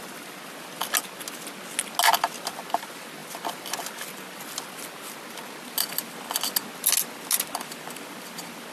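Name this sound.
zipper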